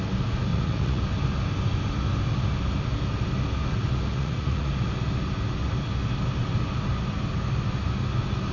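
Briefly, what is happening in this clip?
Cessna 208 Caravan's single Pratt & Whitney PT6A turboprop engine and propeller running steadily in flight, heard from inside the cockpit: an even low drone with a constant whine above it.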